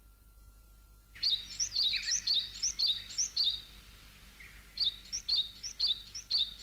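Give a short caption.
A small bird chirping.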